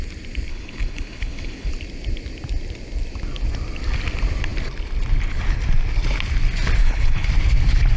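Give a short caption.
Sea surf washing and splashing around a kayak as it is paddled through breaking waves, with wind rumbling on the action camera's microphone.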